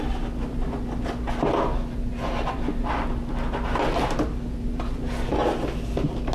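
Paper colour-chart sheets being lifted and handled in a plastic storage bin: a series of soft paper rustles and light knocks.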